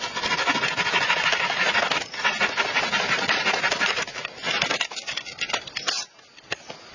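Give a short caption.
Machete blows on green bamboo.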